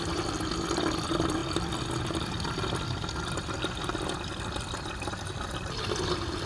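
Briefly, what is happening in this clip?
Whey being poured from a plastic jug through cheesecloth into a plastic cup.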